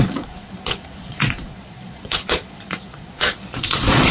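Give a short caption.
Dry, crunchy soap being cut: a run of crisp cracks and crackles.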